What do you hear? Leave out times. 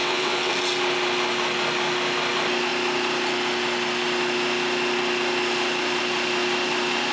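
Knife-making belt grinder running with a steel knife blank pressed against the moving abrasive belt at the contact wheel. A steady motor and belt hum sits under the hiss of the belt grinding metal.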